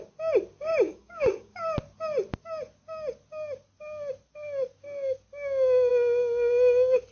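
Husky-type puppy giving a run of short yelping whines, each dropping in pitch, about two a second, then one long, steady howl near the end.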